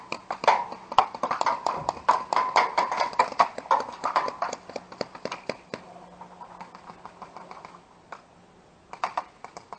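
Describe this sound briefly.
Paintball markers firing in rapid strings of pops.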